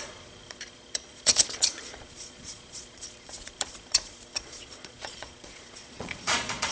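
Light metallic clicks, taps and scrapes of a hex driver working against the aluminium main rotor head of an Align T-REX 550X RC helicopter as the head's mounting bolt is fitted. The clicks are scattered singly, with a denser run of small clicks and scrapes a little before the end.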